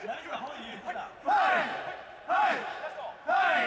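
A group of men shouting loud calls together in a steady rhythm, about one a second, with three loud shouts in the second half, over softer chatter.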